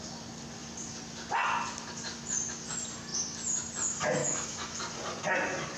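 Belgian Malinois barking in a string of short barks. The loudest comes about one and a half seconds in and another strong one about five seconds in.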